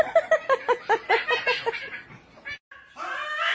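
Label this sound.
laughter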